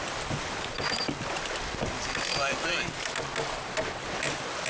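A sailboat's sheet winch being cranked by hand, its ratchet pawls clicking in short irregular runs as the line is trimmed in.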